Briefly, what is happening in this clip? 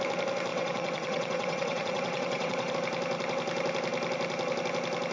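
Electric sewing machine stitching a narrow zigzag in free-motion quilting, feed dogs lowered.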